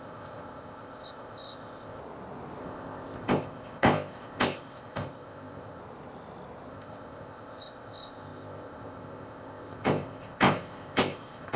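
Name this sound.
knock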